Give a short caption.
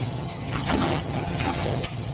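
Automated multi-station stamping press line running: a steady machine hum with frequent metallic clanks and clinks as the dies cycle and sheet-metal blanks are moved between stations.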